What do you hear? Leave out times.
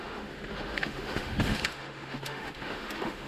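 Mountain bike ridden over rocky trail: sharp clicks and rattles from the bike.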